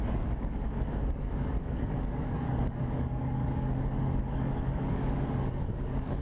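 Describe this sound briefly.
Car engine accelerating through several gears.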